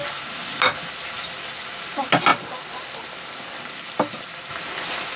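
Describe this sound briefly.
Metal ladle stirring potato curry in a shallow pan over a wood fire: scattered sharp clinks and scrapes of the ladle on the pan, over faint steady sizzling of the frying curry.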